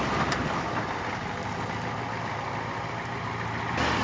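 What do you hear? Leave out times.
Ford diesel truck engine running steadily at low speed as the truck backs down a hill in reverse, with a couple of light knocks.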